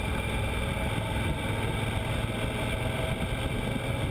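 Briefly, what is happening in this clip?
Yamaha XT1200Z Super Ténéré's parallel-twin engine running under way, with wind and road noise.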